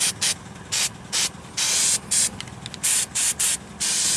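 Aerosol can of weld-through primer spraying in a rapid series of short hissing bursts, a few held a little longer. The primer is being applied to bare patch-panel metal before welding.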